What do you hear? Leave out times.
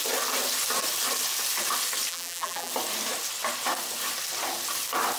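Chopped onions and green chillies sizzling in hot oil in a black pot, stirred with a wooden spatula that knocks and scrapes against the pot.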